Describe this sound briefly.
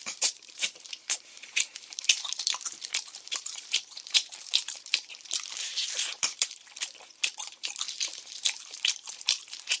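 Close-miked eating of a spicy chicken wing: biting and chewing with rapid, irregular wet mouth clicks and smacks, mixed with the crinkle of disposable plastic gloves on the hands.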